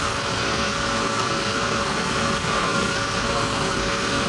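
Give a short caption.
Race powerboat's engine running steadily at speed, heard from on board over a constant rushing noise.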